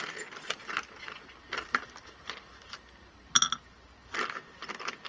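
Baked polymer clay cranberry beads clicking and rattling as they are set down by hand on a sheet of paper: scattered light clicks and rustles, with one sharper click near the end.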